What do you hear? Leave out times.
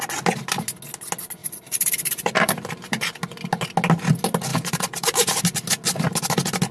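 Notched steel trowel scraping and combing thinset mortar over the floor membrane in many quick, irregular strokes, with knocks and clatter of tile and tools.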